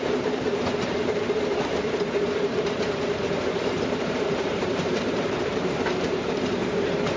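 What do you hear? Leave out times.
Railroad motorcar (speeder) running along the track, heard from inside its cab: a steady engine and running-gear drone with occasional clicks.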